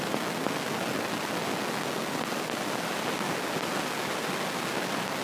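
Burning car heard across a field: a steady hiss with several sharp pops at irregular intervals.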